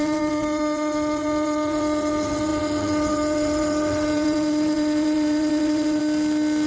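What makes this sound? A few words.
CNC router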